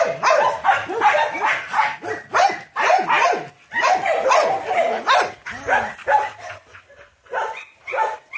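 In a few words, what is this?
dog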